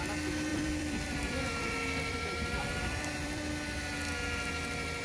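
Electric fishing reel's motor winding in line with a steady whine.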